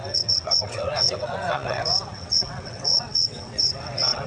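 Fighting crickets chirping in the arena: about ten short, sharp chirps, irregularly spaced.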